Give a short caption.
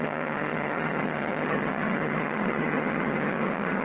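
Steady din of a large crowd talking and moving about in a sports hall, with a steady low hum underneath.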